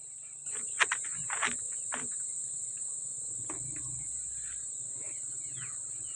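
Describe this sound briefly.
Steady high-pitched chirring of a night insect chorus, crickets, with scattered rustles and sharp clicks from a cloth or sack being handled close by.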